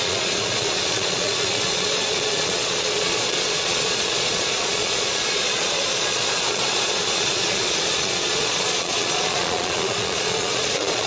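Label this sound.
CNC router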